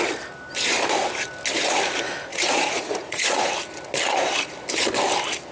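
Bare hands squishing and scraping through wet, soupy concrete mix in a plastic mixing tub, in a series of irregular strokes about one every half second to a second.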